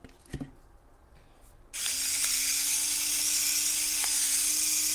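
Battery-operated electric pepper grinder starting about two seconds in and running steadily, its small motor humming as it grinds black peppercorns. A sharp knock comes just before it, about half a second in.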